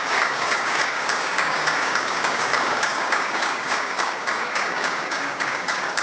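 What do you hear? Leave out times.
A roomful of people applauding: many hands clapping at once, breaking out suddenly and keeping up a steady, dense clatter.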